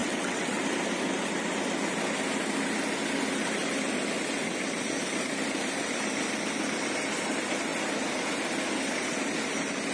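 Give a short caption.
Mahindra 575 DI tractor's four-cylinder diesel engine running steadily, driving a water pump through its PTO shaft.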